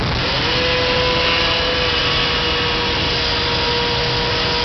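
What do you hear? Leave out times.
Radio-controlled model airplane's motor in flight.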